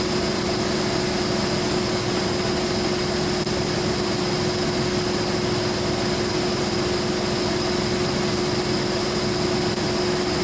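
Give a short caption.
Night ambience: a steady mechanical hum under an even noisy background, with insects chirping in rapid high pulses.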